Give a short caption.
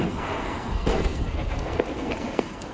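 Mountain bike rolling fast over a dirt trail: steady tyre rumble with scattered knocks and rattles from the bike.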